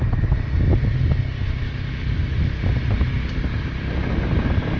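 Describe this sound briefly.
Motorcycle engine running while being ridden.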